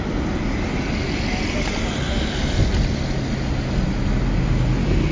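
A car driving along, with loud steady road and wind noise and a low engine hum.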